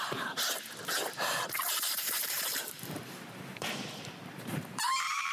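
A man making wordless vocal noises, breathy hissing and sputtering with sharp clicks, while acting out being high on drugs. Near the end come a high-pitched wail that rises and then falls away.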